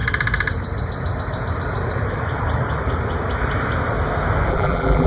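Woodpecker calling: a fast, dense rattle about a second long, then a run of high, sharp notes that slows and fades over the next two seconds. Near the end, a rising wash of traffic noise comes up.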